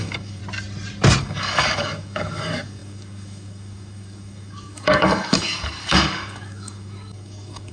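Kitchen things being handled on a wooden worktop: a sharp knock about a second in followed by a scraping rustle, then a quick cluster of sharp knocks a few seconds later, the last one the loudest. A low steady hum runs underneath.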